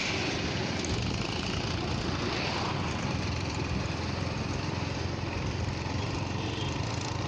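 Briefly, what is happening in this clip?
Motorcycle running steadily at road speed, heard from the pillion seat as a constant mix of engine and wind noise.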